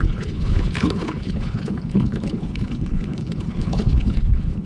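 Wind buffeting the microphone over water sloshing around a small fishing boat on a rough sea, a steady low rumble with faint scattered knocks.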